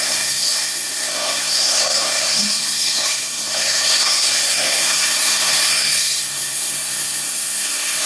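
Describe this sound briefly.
Air-fed paint spray gun hissing as it sprays paint in passes across a car hood.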